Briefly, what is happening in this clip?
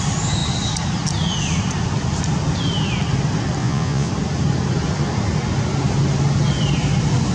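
Steady low rumble of a motor vehicle engine.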